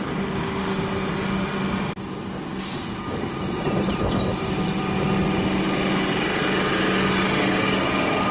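Comeng electric suburban train drawing in towards the platform: a steady electric hum with several held tones, growing a little louder in the second half. The sound cuts out for an instant about two seconds in.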